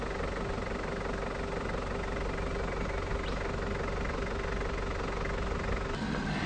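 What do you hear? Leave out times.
Holden all-wheel-drive's engine idling steadily.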